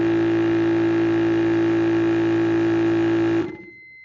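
Yong Heng 4500 psi water-cooled high-pressure air compressor running steadily with a droning tone while filling a PCP airgun. About three and a half seconds in it shuts off abruptly, its auto-stop at the preset fill pressure, and a thin steady beep follows.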